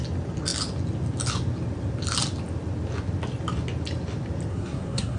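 Close-miked chewing of a mouthful of nachos, with crisp tortilla-chip crunches coming irregularly; the loudest crunches fall about a second and two seconds in. A steady low hum runs underneath.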